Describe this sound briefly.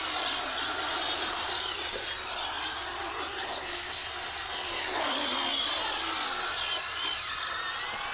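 Electric RC cars racing around a concrete skatepark bowl, their motors whining in pitch sweeps that rise and fall over and over as they speed up, pass and turn.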